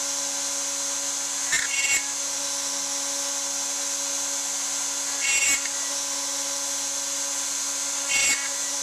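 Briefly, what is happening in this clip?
Joe's 4x4 CNC router running a carving job. The router spindle whines steadily while the bit cuts into pine.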